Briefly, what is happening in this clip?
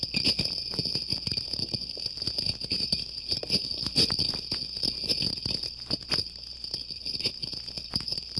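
Oceanic triggerfish and parrotfish biting and scraping live coral from coral rock as they feed, recorded underwater. It is a dense, uneven crackle of rasping clicks, like striking a match on sandpaper, over a steady high hiss.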